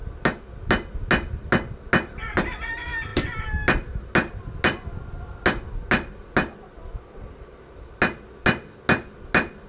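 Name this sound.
hammer on anvil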